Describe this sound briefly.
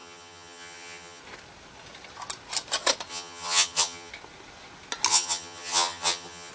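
Glass half-pint mason jars, metal canning lids and a jar lifter clinking and knocking in irregular clusters of sharp clicks as the jars are handled, lidded and set into a water bath canner pot.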